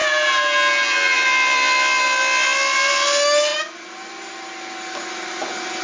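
Table-mounted router spinning a 3/4-inch bit through MDF to cut a rabbet, its whine pulled slightly lower under the load of the cut. About three and a half seconds in, the cut ends and the motor speeds back up to a higher, quieter free-running whine.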